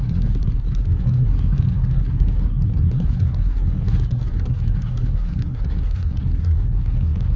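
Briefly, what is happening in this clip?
Car engine and road noise inside the cabin, a steady low hum, with rain hitting the car.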